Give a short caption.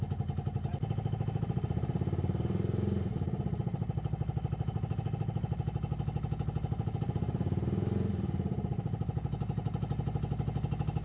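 Benelli Velvet scooter engine running without an airbox or air filter while it warms up, idling with a steady pulse.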